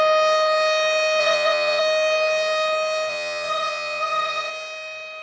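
A siren-like alarm tone holding one steady pitch, fading away over the last couple of seconds.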